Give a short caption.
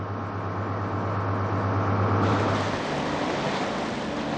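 A steady drone from a cockle boat's engine grows louder.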